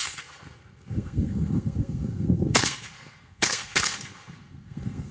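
AR-style semi-automatic rifle firing four sharp shots: one right at the start, then after a pause of almost three seconds three more in quick succession, the last two about a third of a second apart.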